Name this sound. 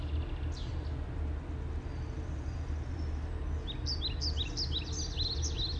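bird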